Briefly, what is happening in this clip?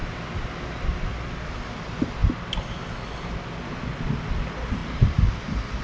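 Electric pedestal fan running steadily, with a few low knocks and one sharp click from handling tools at the bench.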